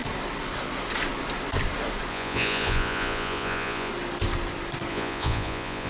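Computer keyboard keystrokes: about a dozen short clicks at irregular spacing as shortcut keys are pressed.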